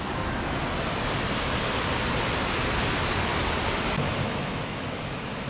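Gibbon Falls waterfall rushing: a steady, even hiss of falling water that drops slightly in level and brightness about three and a half seconds in.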